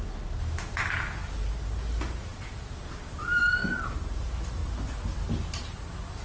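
A kitten mews once, a short high-pitched call a little past halfway. There is a light knock about half a second in.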